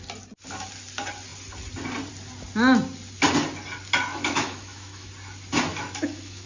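Oil sizzling in a frying pan on a gas stove while a steel spatula stirs it, clinking and scraping against the pan several times. A short hummed note that rises and falls in pitch comes about three seconds in.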